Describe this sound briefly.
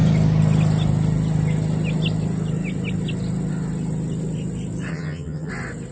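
Birds calling outdoors.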